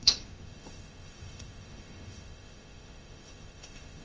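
One sharp, loud click about a third of a second in, then a few faint small clicks over quiet room tone.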